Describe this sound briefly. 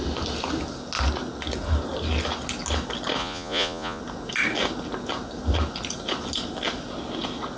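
A person chewing fried eggs with tomato close to the microphone: quiet chewing with scattered wet mouth clicks, and a few sharper clicks of a wooden fork against a plate.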